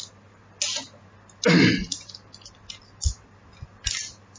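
Screwdriver working the small screws out of a clear plastic SSD enclosure: scattered light clicks and taps of metal on screw and plastic case, with a few dull knocks. One louder short rasp comes about two seconds in.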